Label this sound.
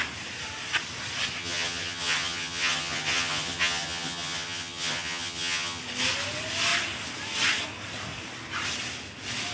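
plastering float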